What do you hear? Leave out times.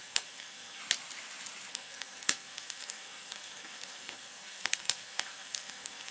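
Wood campfire of split logs burning: a steady hiss with frequent sharp, irregular crackles and pops, a few of them markedly louder.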